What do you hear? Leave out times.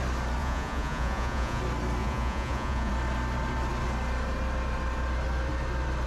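Universal U650 tractor's four-cylinder diesel engine running steadily, heard from inside the cab.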